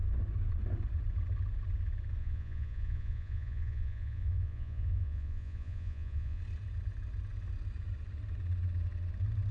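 Land Rover Discovery 2's V8 running as the truck drives slowly along a dirt trail, a steady low rumble of engine and road noise.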